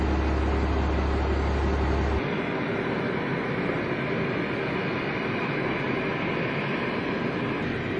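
Il-76 military transport aircraft's jet engines running on the apron, a loud steady noise. About two seconds in, a low hum drops out and a higher whining hiss takes over.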